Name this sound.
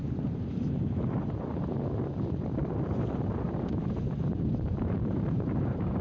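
wind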